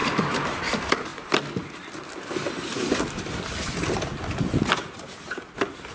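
Handling noise from a long cardboard box being opened: scattered clicks, knocks and rustles of cardboard and packaging.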